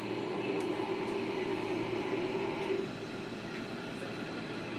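Interior running sound of a JR Kyushu 305 series electric train, heard in motor car MoHa 305-106: a steady rumble of the train under way, with a hum that fades about three seconds in.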